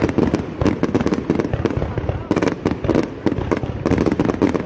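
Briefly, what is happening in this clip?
Aerial fireworks display: shells bursting in a dense, almost unbroken run of bangs and crackles.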